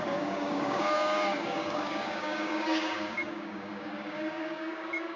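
Honda RC165 six-cylinder racing motorcycle engine heard at high revs out of sight, its pitch jumping with gear changes near the start and about half a second in, then fading gradually as it pulls away.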